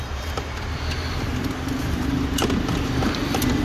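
A steady low hum with a few light clicks as a Pioneer car radio head unit and its wiring-harness plug are handled.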